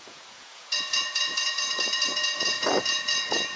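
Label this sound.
level crossing bell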